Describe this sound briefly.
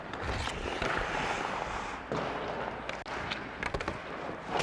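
Hockey skate blades carving and scraping on ice.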